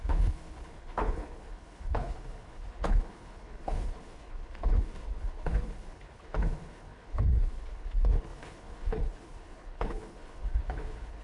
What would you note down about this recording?
At Karavan's "Pasajes", dedicated to Walter Benjamin. Zoom H-1